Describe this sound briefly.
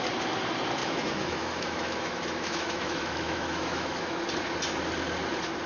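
Cabin sound inside a Scania OmniCity double-decker bus on the move: the diesel engine's drone, its pitch rising and falling as the bus speeds up and slows, with frequent small rattles and clicks from the body and fittings.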